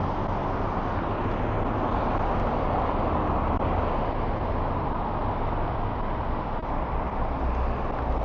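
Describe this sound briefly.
Road traffic passing on a multi-lane highway.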